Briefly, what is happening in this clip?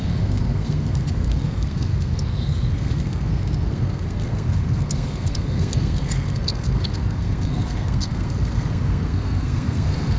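Several kittens chewing and smacking mouthfuls of wet cat food from a plastic tub, many small quick clicks over a steady low rumble.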